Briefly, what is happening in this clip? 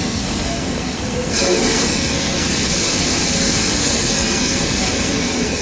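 Steam locomotive sound.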